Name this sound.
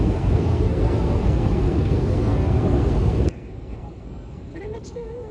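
escalator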